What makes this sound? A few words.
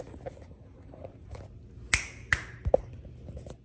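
clicks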